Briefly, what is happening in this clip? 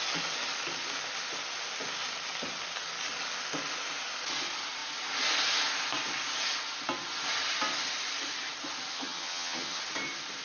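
Stir-fry of bitter melon, tofu and bean sprouts sizzling in a hot wok, with a wooden spatula scraping and knocking against the pan as it is tossed.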